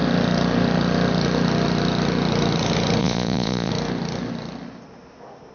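Snowblower engine running steadily under load while throwing snow. It fades out about three and a half seconds in.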